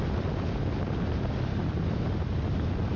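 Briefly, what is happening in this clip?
Harley-Davidson XL1200R Sportster's V-twin running steadily at expressway speed, mixed with heavy wind rushing over the microphone.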